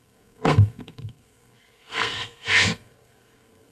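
A sharp knock, a few faint clicks just after it, then two short rustling bursts about a second and a half later.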